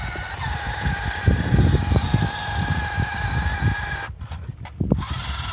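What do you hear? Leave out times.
Electric motor and gear train of a WPL radio-controlled Toyota 4x4 rock crawler whining as it climbs over rock.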